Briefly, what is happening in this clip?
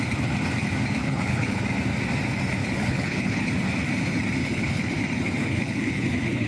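Passenger train rolling past at speed: a steady, loud rumble of its locomotive and wheels on the rails.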